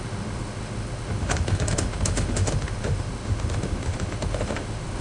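Typing on a computer keyboard: a run of quick, irregular key clicks that starts about one and a half seconds in and thins out near the end, over a faint steady hum.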